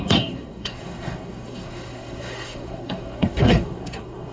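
Two sharp knocks with a brief metallic ring as a stick blender is knocked against a stainless steel pot of soap batter and lifted out, then a second, louder cluster of knocks about three and a half seconds in, over a faint steady hum.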